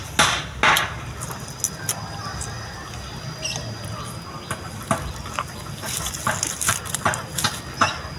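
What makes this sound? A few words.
chewing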